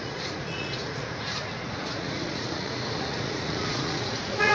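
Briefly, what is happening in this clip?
Street traffic noise.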